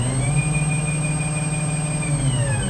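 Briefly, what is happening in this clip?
CNC gantry's stepper motors whining as the thread-laying head travels.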